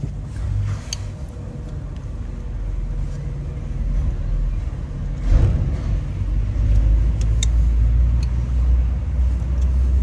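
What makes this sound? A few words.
rumble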